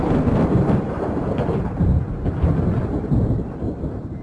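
Thunder rolling: a long low rumble with some crackles, easing off near the end.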